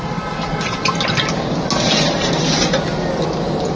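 Water splashing and dripping in a plastic basin as a raw fish is rubbed and rinsed by hand, with small drips and splashes throughout and a louder sloshing stretch about two seconds in.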